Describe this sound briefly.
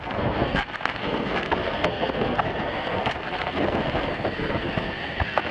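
Waterfall plunging into a lake at close range: a loud, steady rush of falling water, with spray and wind buffeting the microphone.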